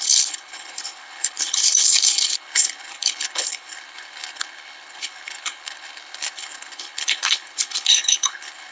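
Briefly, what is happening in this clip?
Fresh vegetables and bean sprouts rustling and crackling in short bursts as they are laid by hand into a shallow pot.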